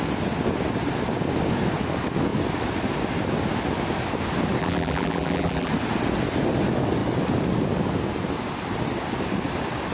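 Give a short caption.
Fast mountain river rushing over boulders in whitewater rapids, a steady unbroken noise, with some wind on the microphone.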